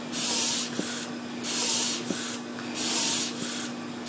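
Soft, faint swishes of a baby wipe rubbing over a newborn's skin during a diaper change, about one stroke every second and a quarter.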